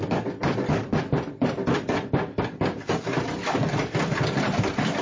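Vacuum cleaner switching on and running, its nozzle knocking and scraping around the rusty metal floor of a snowmobile chassis as it sucks up loose rust and dirt, with irregular rattling clatter.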